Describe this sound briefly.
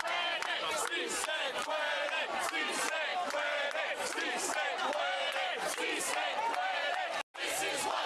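A large crowd of protesters shouting and chanting together, many voices at once.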